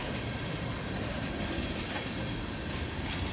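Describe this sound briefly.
A freight train of tank cars rolling past: a steady rumble of steel wheels on the rails, with the repeated clickety-clack of wheels crossing the rail joints.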